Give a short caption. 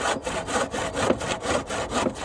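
Handsaw cutting through a wooden fence picket with steady back-and-forth strokes.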